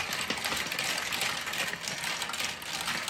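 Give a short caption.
Many marbles rolling and clattering through a marble run of plastic tubes and wooden tracks: a dense, steady stream of clicks and rattles.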